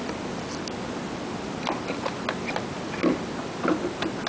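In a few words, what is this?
handling wires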